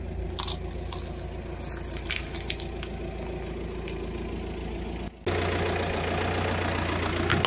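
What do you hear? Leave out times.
A car tyre rolling over and crushing crunchy snacks, breadsticks and wafer bars, in two stretches of loud cracking and crunching, over the low hum of the car's engine idling.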